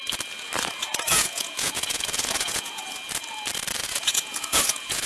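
Arc welder crackling as a steel repair patch is welded into a car's rusted sill, a fast irregular crackle with a few sharper cracks about half a second in, at a second and a half and near the end.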